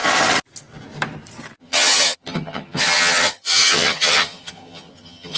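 Cordless impact driver running in several short bursts of about half a second each, driving the dash screws back in. The bursts stop about four and a half seconds in.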